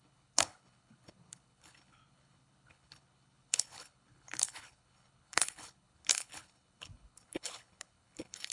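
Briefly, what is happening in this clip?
Freshly made, still slightly sticky white glue-and-borax slime being kneaded, pressed and pulled by hand, giving off irregular pops, clicks and short tearing squelches.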